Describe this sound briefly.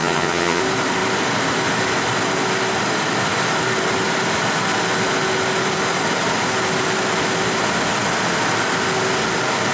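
Automatically fed wood-chip biomass boilers running in their boiler house: a steady mechanical hum and hiss from the fans and feed machinery, with one constant low note throughout.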